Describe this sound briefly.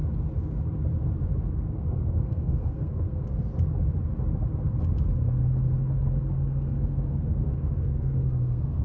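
Car cabin noise while driving on wet pavement: a steady low rumble of tyres and engine.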